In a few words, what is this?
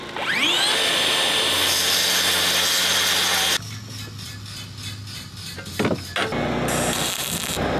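welder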